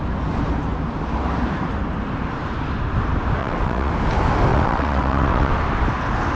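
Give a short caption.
Road traffic noise on a city street.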